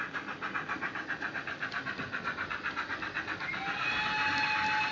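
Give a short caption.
DCC sound decoder in a Dapol Large Prairie model steam tank engine, playing a GWR Large Prairie steam sound file through a small speaker in the smokebox.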